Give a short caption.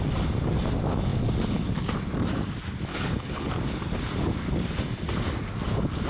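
Wind buffeting the microphone of a kiteboarder's action camera, with the rush of the board through choppy water.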